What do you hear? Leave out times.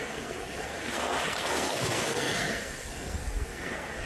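Small sea waves breaking and washing up a sandy beach, swelling and fading over and over.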